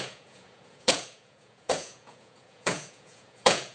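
A run of sharp smacks, five of them, about one a second and evenly spaced, each dying away quickly.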